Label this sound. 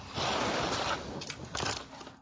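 whispering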